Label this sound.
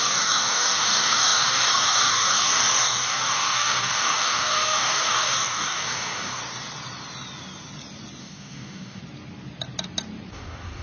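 magnetic drill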